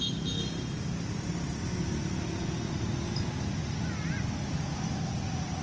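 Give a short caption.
Steady low outdoor rumble.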